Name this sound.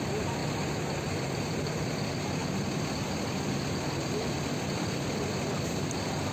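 bus engine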